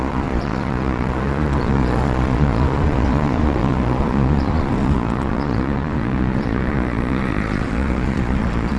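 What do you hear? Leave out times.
Steady outdoor background rumble, heaviest in the low range, with scattered faint clicks.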